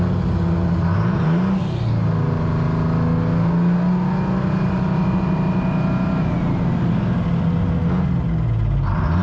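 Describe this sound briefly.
A semi truck's diesel engine is revved hard again and again, very loud, its pitch dipping and climbing back with each rev. It is being run up to show how loud it is.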